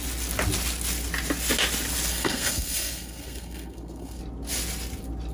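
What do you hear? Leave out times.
Kitchen handling noises.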